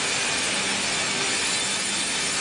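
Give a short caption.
Fimaksan multi-head vertical band resaw sawing a timber cant as it feeds through on a powered roller conveyor: steady sawing noise over a low machine hum.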